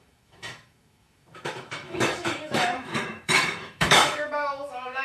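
Dishware bowls clinking and knocking against each other as they are lifted off a cupboard shelf, with a sharper knock about four seconds in.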